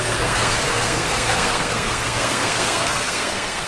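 Passenger ferry under way: a steady low engine hum beneath a rush of water and wind, with faint voices of people on deck. The whole sound slowly fades down in the second half.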